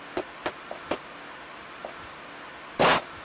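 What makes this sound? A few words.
knocks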